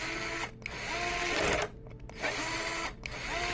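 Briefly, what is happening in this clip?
Worx WX242L cordless electric screwdriver driving screws in short repeated runs.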